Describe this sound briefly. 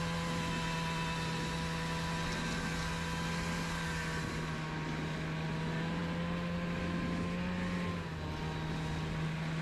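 Polaris snowmobile engine running steadily while towing a loaded sled.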